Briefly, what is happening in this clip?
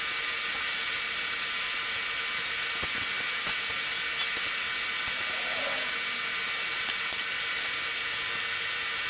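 A steady high-pitched hiss with faint whining tones, broken by a few sharp clicks of pliers and hand tools working on wiring.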